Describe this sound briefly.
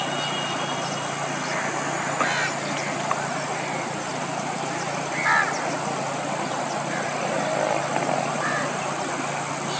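Wetland ambience: a steady high insect drone over a soft even hiss.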